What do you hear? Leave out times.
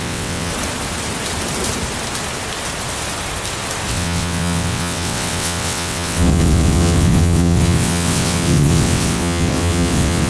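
Thunderstorm: steady heavy rain with rolling thunder.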